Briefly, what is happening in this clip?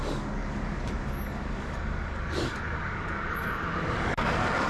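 Road traffic passing: cars go by one after another, each swelling and fading.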